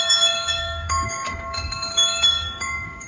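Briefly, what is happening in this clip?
Metal tube wind chime ringing: the tubes are struck again and again, so several clear tones overlap and slowly fade.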